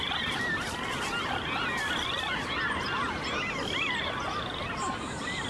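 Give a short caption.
Dense spring chorus of many birds and frogs calling at once, a thick mass of overlapping chirps and squeals.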